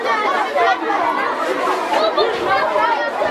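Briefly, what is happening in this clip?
A crowd of schoolchildren chattering and calling out all at once, many overlapping voices in a dense, steady hubbub.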